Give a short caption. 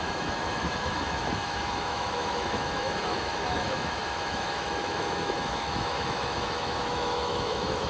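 Mumbai suburban electric local train running, a steady rumble under a constant hum of several tones.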